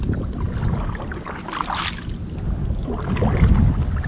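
Kayak paddle strokes and splashing as the kayak is pushed and turned through thick pond weeds, with a low rumble under it and a sharper splash or scrape about two seconds in.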